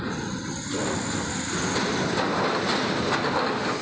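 Trucks driving off a roll-on/roll-off ferry's steel bow ramp onto a wet steel-grated linkspan: a heavy rumble of tyres and diesel engines on metal. A few loud clanks about two and a half to three and a half seconds in, as wheels cross the ramp's steel plates.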